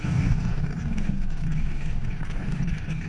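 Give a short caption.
A Nissan C35 Laurel drift car's engine heard from its own onboard camera: a heavy low rumble throughout.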